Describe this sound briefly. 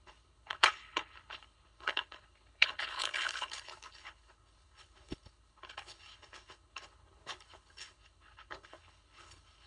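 Hockey stick blade clacking and scraping on a plastic shooting pad as pucks are handled and shot: scattered sharp clacks.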